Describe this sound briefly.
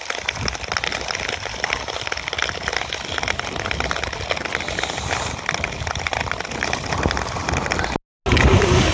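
Long-distance ice skates on clear natural ice: blades scraping and gliding, with many sharp, irregular ticks and crackles.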